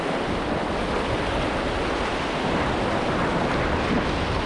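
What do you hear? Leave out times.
Whitewater of a long river rapid rushing and churning steadily, with wind noise on the microphone.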